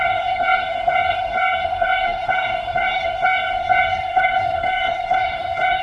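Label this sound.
crossing alarm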